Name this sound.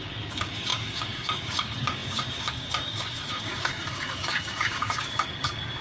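spoon stirring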